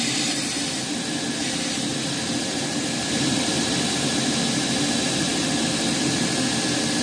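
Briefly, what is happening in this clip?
Belt grinder running steadily, its motor and belt making a constant hum and hiss. A few times a thin steel rod is pressed to the belt, adding a brighter grinding hiss.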